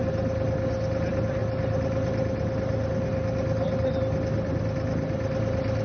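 Abra water taxi's inboard diesel engine running steadily under way: an even drone with one constant whine on top.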